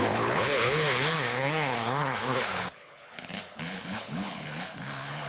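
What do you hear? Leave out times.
Enduro dirt-bike engines revving hard as bikes come past one after another, the pitch climbing and falling constantly with the throttle.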